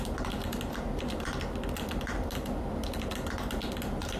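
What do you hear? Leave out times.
Continuous typing on a Keychron Q2, a gasket-mounted aluminium mechanical keyboard fitted with Gateron Yellow Pro linear switches, with no foam added under the board.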